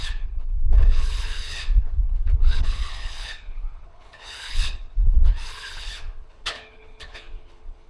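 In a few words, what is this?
griddle scraping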